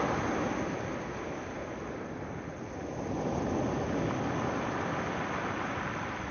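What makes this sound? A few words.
ocean waves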